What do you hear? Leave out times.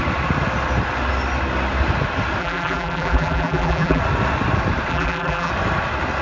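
A 120 hp farm tractor's diesel engine runs steadily under load as it pulls a disc plough through the soil. It grows slowly fainter as the tractor draws away.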